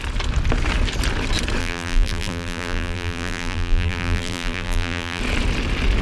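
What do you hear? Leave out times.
Wind rumbling on the microphone as a mountain bike rides over a dirt and gravel trail, with scattered clicks and rattles from the tyres and drivetrain.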